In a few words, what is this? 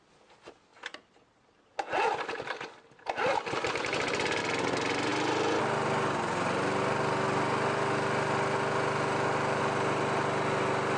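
lawn mower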